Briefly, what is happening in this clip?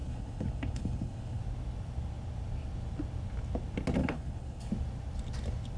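A few light clicks and knocks as a drone frame and small tools are handled on a work mat.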